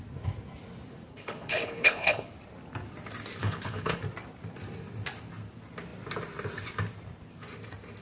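Light scattered clicks and taps of circuit boards being handled on a workbench, with a small cluster about one and a half seconds in and a sharper single click about four and a half seconds in.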